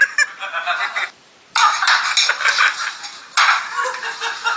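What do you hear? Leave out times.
Several people laughing and calling out in loud, messy bursts.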